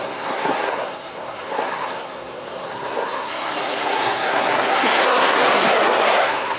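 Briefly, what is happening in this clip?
Heavy storm surf crashing onto rocky ledges.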